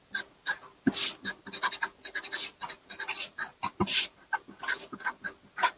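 Marker pen writing on paper: a run of short, faint strokes as capital letters are printed.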